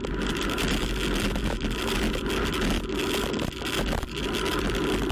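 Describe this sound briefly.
Steady rush of wind over a bike-mounted camera's microphone and road-bike tyres hissing on a wet road at about 40 km/h, unbroken throughout.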